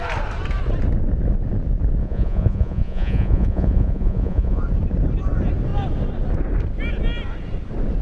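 Storm wind buffeting the microphone: a loud, continuous low rumble. Scattered distant shouts and calls come through it, a few around the middle and near the end.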